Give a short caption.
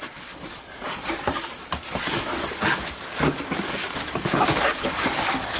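Cardboard box scraping and rubbing against a styrofoam packing insert as the box is slid off it, with scattered light knocks and squeaky scuffs.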